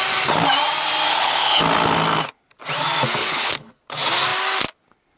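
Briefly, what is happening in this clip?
Power drill with a hole saw boring holes in a 5-gallon bucket.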